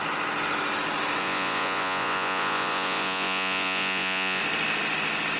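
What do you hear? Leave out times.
An engine running steadily at idle, a constant hum with several steady tones.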